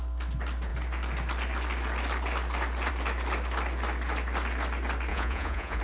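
Audience applauding, starting about half a second in and continuing steadily, heard faintly over a constant electrical mains hum.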